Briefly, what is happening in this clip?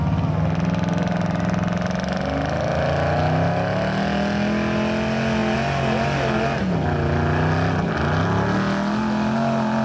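A gasoline pickup truck's engine runs at high revs, pulling a weight-transfer sled. Its pitch climbs and sags over and over, dipping several times as the load comes on, and stays loud throughout.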